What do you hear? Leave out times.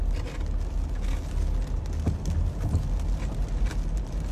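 A vehicle driving through floodwater in the rain, heard from inside the cab: a steady low rumble of engine and water under the tyres, with scattered sharp taps throughout.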